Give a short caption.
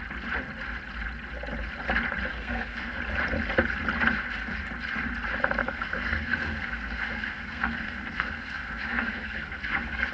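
Water rushing along a Sprint 15 catamaran's hull as it sails, with wind buffeting the microphone.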